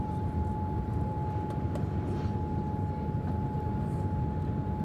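Boeing 787 Dreamliner's engines at takeoff thrust heard from inside the cabin during the initial climb: a steady, loud roar with a thin steady whine held above it.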